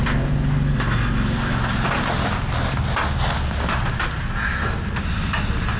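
Electric hair clipper running with a faint, steady low hum, with scattered light clicks through it.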